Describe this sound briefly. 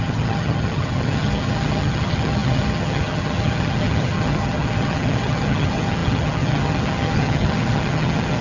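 John Deere combine harvester running under load while cutting a crop: a steady engine and machinery drone with a constant whine, growing louder as it comes closer.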